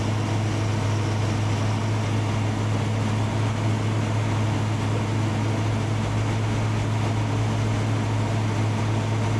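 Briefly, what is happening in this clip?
Ford 289 V8 of a 1966 Mustang idling steadily during warm-up after a cold start, with a deep, even idle. The engine is running smoothly for a cold engine.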